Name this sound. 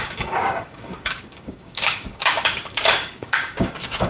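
heat-shrink wrap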